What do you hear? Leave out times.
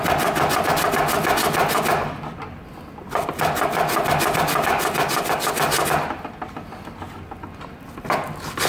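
Raw beetroot being grated on a metal box grater.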